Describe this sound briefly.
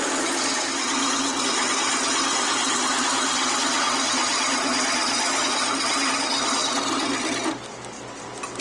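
Wood lathe running with a gouge cutting into a spinning wooden handle blank.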